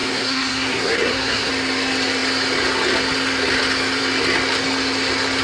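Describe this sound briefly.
Electric hand mixer beating oil, sugar and eggs in a plastic bowl.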